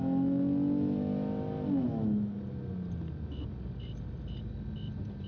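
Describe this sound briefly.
2003 Nissan 350Z's 3.5-litre V6 engine and exhaust under hard acceleration.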